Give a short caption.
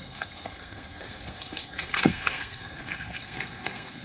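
A shallow creek trickling over rocks.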